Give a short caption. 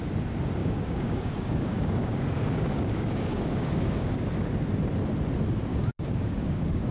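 Surf breaking and washing up a sandy beach, with wind buffeting the microphone.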